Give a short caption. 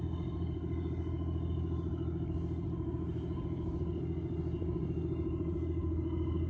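Boat motor running steadily: a loud low hum with a few steady higher tones over it.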